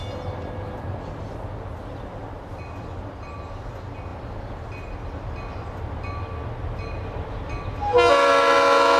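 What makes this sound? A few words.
train horn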